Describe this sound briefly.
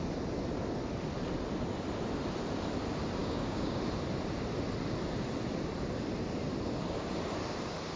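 Sea surf breaking and washing over a rocky shore, a steady loud rush, with some wind noise on the microphone.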